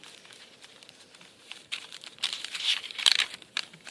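Coffee-dyed paper pages of a handmade journal rustling and crinkling as they are turned by hand. Faint at first, then a louder run of rustles in the second half, loudest about three seconds in.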